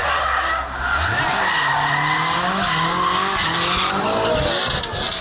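Drift cars sliding through a corner, engines revving up and down while the tyres squeal and skid.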